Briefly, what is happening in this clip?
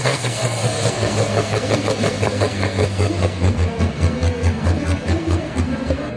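New Holland 8560 pulling tractor's diesel engine at full throttle dragging a weight-transfer sled.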